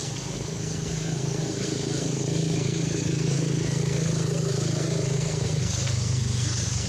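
A motor vehicle's engine hum swells as it passes, then drops in pitch about five and a half seconds in.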